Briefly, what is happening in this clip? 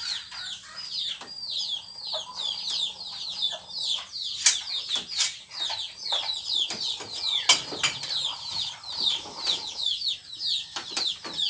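Birds chirping without pause, a fast run of short falling chirps, with scattered sharp knocks and clicks over them.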